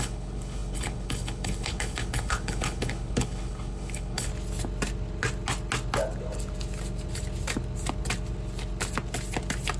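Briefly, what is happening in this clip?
Tarot cards being shuffled and handled.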